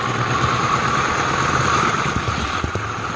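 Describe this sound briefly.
OO gauge model train running on its track: a steady motor whine that slowly rises and falls in pitch, over a fast clatter of wheels on rails.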